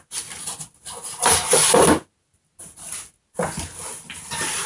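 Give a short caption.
Handling noise from unpacking a metal detector: cardboard and plastic packing rustling and crinkling as the search coil is unbolted from its cardboard insert and the parts are lifted out, with a few sharp knocks of plastic parts.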